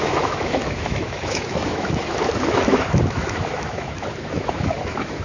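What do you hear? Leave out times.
Small waves washing against the rocks of a seawall in soft, irregular swells, with wind buffeting the microphone.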